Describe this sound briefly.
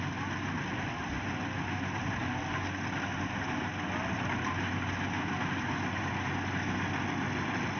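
Kubota DC-70 combine harvester's diesel engine running steadily while it harvests rice.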